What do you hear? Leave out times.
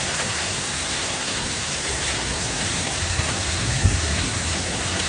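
Heavy rain falling steadily on a paved yard and foliage, an even hiss, with a stream of roof runoff splashing onto the pavement.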